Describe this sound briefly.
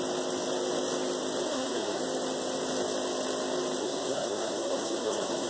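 30-foot Valmetal silo unloader running steadily on the silage inside a concrete silo. It makes a loud, even machine hum with several steady tones and no change throughout.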